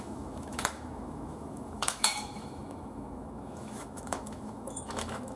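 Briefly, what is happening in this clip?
Footsteps crunching on a debris-strewn floor.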